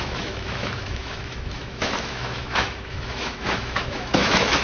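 Packing tape being peeled off a cardboard box, crackling and rustling in irregular bursts, with a louder stretch of crackle near the end.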